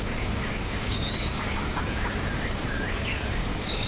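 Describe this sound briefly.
Insects keep up a steady high-pitched drone while birds call over it.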